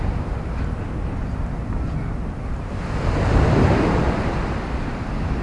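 Beach ambience of wind rumbling on the microphone over a steady wash of surf. A broad rush of noise swells and fades in the middle.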